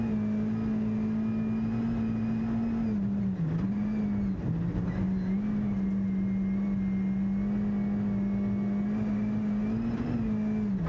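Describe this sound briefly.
Škoda Fabia R5 Evo rally car's turbocharged 1.6-litre four-cylinder engine heard from inside the cockpit under hard driving.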